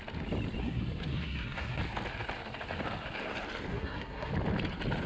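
Mountain bike riding fast down a dry, dusty dirt trail: wind buffeting a chest-mounted action camera's microphone over the tyres running on dirt, with frequent clicks and knocks as the bike rattles over bumps.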